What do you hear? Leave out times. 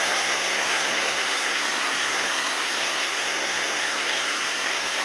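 Waterfall rushing steadily, an even wash of falling water.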